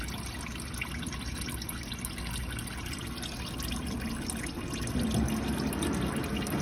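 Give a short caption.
Used engine oil draining out of a car's aluminium oil pan: a steady trickle with scattered drips.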